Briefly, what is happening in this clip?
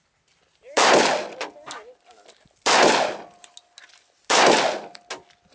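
Pistol shots fired one at a time, ten in all.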